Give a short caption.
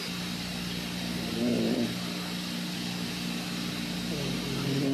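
A sleeping black cat purring close up, a steady low rumble.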